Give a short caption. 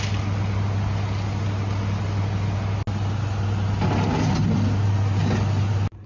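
Electric kitchen fan running with a steady low hum and a wash of air noise. A handful of sharp crackles are heard, like hot fat spitting on the baking tray.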